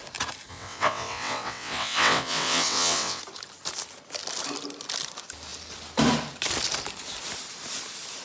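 Paper takeaway food packaging crinkling and rustling as a breakfast box is opened and wrappers are handled, with two sharp knocks, the louder one about five and a half seconds in.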